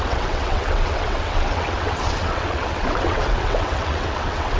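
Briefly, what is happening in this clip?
Steady rush of a high-water river current flowing past, an even wash of water noise with a low rumble beneath it.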